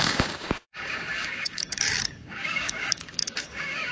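Handling rustle, then a spinning fishing reel being cranked: a scratchy whir with many fine clicks.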